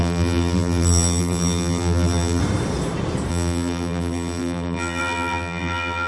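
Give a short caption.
Light rail trains passing through a grade crossing.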